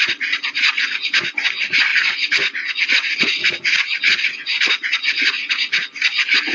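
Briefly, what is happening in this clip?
Footsteps crunching on a loose gravel surface while walking, a continuous irregular crackle of small stones shifting underfoot.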